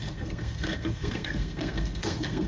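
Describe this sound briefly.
Bolts being tightened with a hand tool on an aluminium mounting tray.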